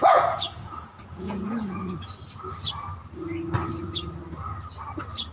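A dog barking once loudly under half a second in, followed by quieter drawn-out whining calls.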